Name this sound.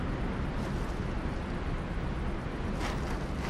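jeep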